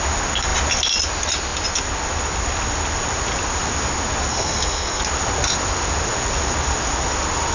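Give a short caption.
Scattered light metallic clicks and clinks of small pump parts being handled and set down on a workbench, over a steady background hiss.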